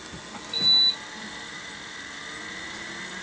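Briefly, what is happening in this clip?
Seagate PA4E1H 5.25-inch full-height SCSI hard drive powering up, quite loud: the spindle motor's whine climbs slowly in pitch as the platters spin up.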